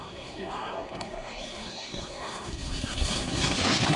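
Children's voices calling in the distance, then a sled sliding over snow, its scraping hiss swelling as it rushes past close by near the end.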